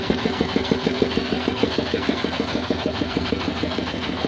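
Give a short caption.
Engine of a homemade grandong dump truck idling, a fast steady pulsing beat.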